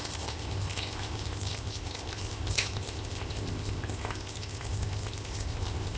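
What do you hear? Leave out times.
Adobo sauce simmering and bubbling in a wok around chicken pieces and boiled eggs, a steady wet trickling sound over a low, steady hum.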